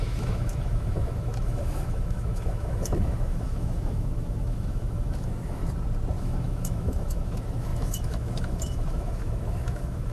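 Pickup truck engine running at low speed as the truck drives slowly across leaf-covered ground towing a kayak trailer, a steady low rumble with a few scattered clicks.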